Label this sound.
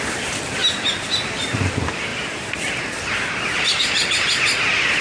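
bird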